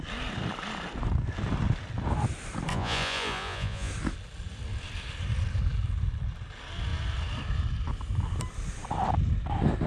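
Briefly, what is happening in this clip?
Small electric motor buzzing at high revs.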